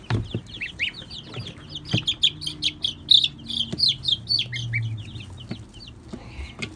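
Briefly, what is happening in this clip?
A group of baby chicks peeping almost without pause.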